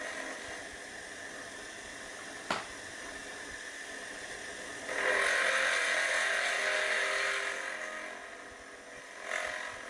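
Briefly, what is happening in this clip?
Giraud powered case trimmer's electric motor running steadily while its carbide cutter trims and chamfers rifle brass case necks.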